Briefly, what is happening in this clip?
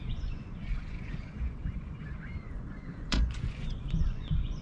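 Birds calling: runs of short, quick repeated chirps.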